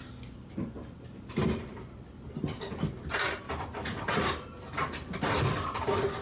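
Kitchen things being rummaged through and moved about while a wooden mandoline slicer is fetched: five or six separate knocks and clatters spread over several seconds, the loudest about four seconds in, with rustling in between.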